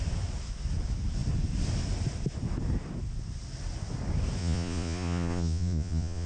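Heavy wind buffeting an action camera's microphone during a fast snowboard run, with the hiss of the board sliding and carving through snow swelling with the turns, most strongly about one and a half seconds in and again near the end.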